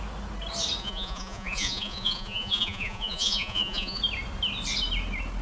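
Songbirds chirping and twittering: sharp high chirps about once a second, and a quick run of short stepping notes from about one and a half to four and a half seconds in.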